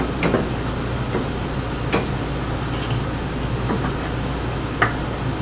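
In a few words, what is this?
rip fence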